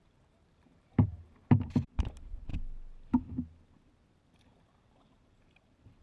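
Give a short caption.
Kayak paddling on calm water: faint paddle strokes and drips.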